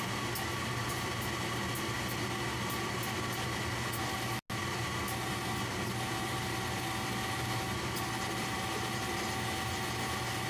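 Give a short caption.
Beckett oil burner running with a steady hum of its motor, blower fan and fuel pump while the pump is being bled of air through a bleed tube after a new oil tank and line were fitted.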